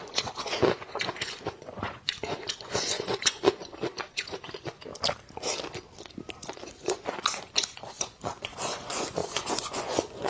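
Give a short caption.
A person eating close to the microphone, biting and chewing at a braised pig's trotter: a continuous run of short clicks, smacks and crunches.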